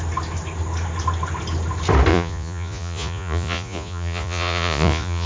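Kitchen work sounds: water being handled and a few knocks of utensils or dishes over a steady low hum, the loudest a double knock about one and a half seconds in.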